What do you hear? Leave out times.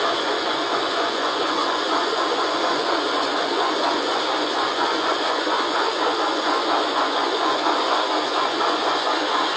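Steady simulated steam hiss from the sound system of an HO scale model steam locomotive standing still while taking on water.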